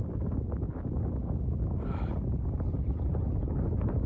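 Wind buffeting a phone microphone, making a loud, steady low rumble.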